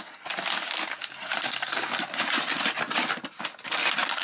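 Irregular clicks and rustling of small products and their packaging being handled close to the microphone.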